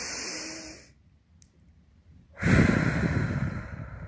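A woman breathing deeply through a seated yoga arm-raise: a breath in the first second, then a longer, louder breath from about two and a half seconds in.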